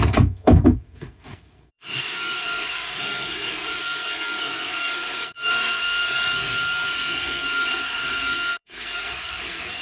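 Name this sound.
electric appliance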